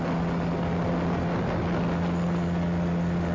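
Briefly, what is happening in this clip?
Speedboat engine revving up as the boat pulls away.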